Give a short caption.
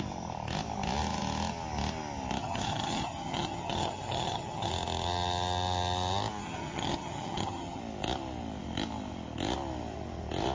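A gas chainsaw revving up and down over and over, its pitch rising and falling, above a farm tractor's engine running steadily.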